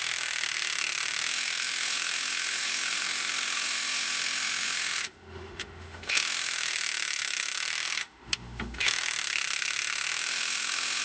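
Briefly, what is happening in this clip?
Cordless impact wrench hammering in four long runs with short pauses between, backing a 24 mm U-bolt nut off the rear axle. The nut comes off slowly and still has threads to go.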